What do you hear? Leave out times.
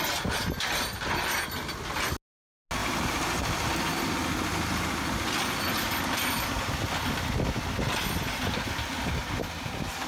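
A lorry hauling a wheel loader on a lowboy trailer passes with a run of rapid clicks; after a brief dropout, the diesel engines of a JCB 3CX backhoe loader and a Cat excavator run steadily, with scattered knocks and clanks.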